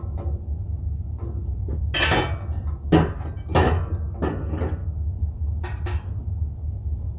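Metal knocks and short scrapes of tools and steel parts being handled and struck, about ten in all and loudest around two and a half to three and a half seconds in, over a steady low hum.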